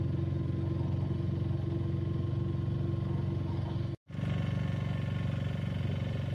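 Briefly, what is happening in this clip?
A motor vehicle's engine running steadily on the move.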